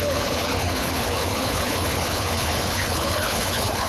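A Scania tour coach's diesel engine idling with a steady low rumble, with scattered voices over it.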